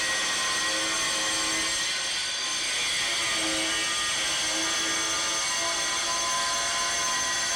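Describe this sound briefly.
Abrasive cut-off saw (chop saw) running loud and steady with a high screech as it cuts metal.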